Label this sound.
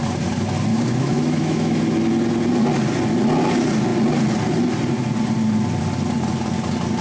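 car engine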